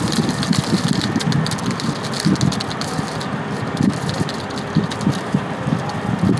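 Wind buffeting the microphone in uneven low bumps over a steady outdoor hiss, with faint fine crackles in the highs.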